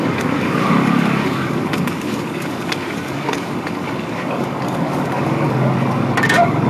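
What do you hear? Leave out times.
Metal spatula scraping and clicking against a large wok of frying noodles, over a steady hum of street traffic.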